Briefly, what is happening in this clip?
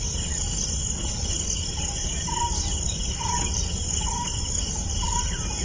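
Steady high-pitched chorus of crickets.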